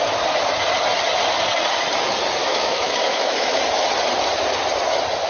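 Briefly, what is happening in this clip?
Bassett-Lowke 'Duke of York' O-gauge clockwork locomotive and its tinplate coaches running on Hornby tinplate track, with a steady mechanical running noise from the spring motor and wheels.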